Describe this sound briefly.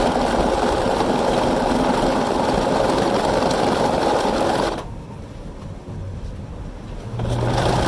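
Bernina sewing machine stitching a zigzag through coiled cotton clothesline rope.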